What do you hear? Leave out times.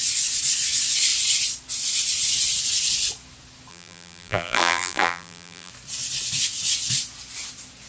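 Paper towel wet with Gamsol thinner rubbed back and forth over a wooden artist's palette, a dry scrubbing hiss in spells as it lifts a paint stain off the wood.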